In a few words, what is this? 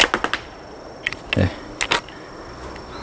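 airsoft rifle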